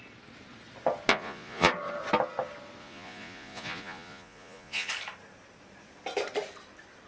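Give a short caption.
A low, steady sizzle-like hiss of stirring in a large aluminium cooking pot.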